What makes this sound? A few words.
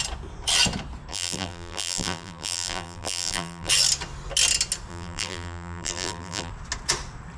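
ratchet wrench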